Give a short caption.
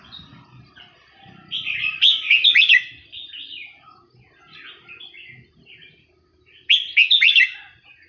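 Red-whiskered bulbul singing.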